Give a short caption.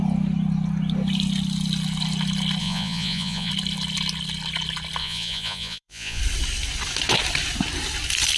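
Water running from a hole in a homemade drip-irrigation pipe and splashing onto soil.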